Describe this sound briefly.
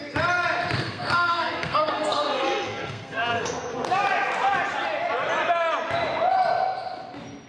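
Pickup basketball game on a hardwood gym floor: the ball bouncing, sneakers squeaking in short sliding chirps, and players' voices calling out, all echoing in a large gym.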